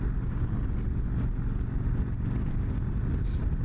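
Yamaha V-Star 1300's V-twin engine running steadily at highway cruising speed, under a constant rush of wind over the microphone.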